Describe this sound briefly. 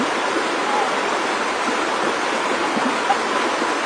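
Shallow, muddy river water rushing steadily past, an even hiss of flowing water.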